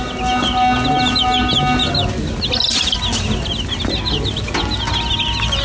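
A brood of baby chicks peeping: many short, high cheeps overlapping, a little louder about two and a half seconds in.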